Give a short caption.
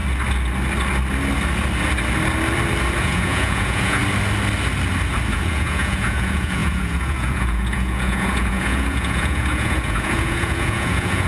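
Street stock race car's engine recorded from inside the car at racing speed.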